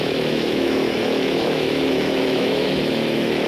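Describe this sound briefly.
Propeller airliner's engines running steadily with the propellers turning.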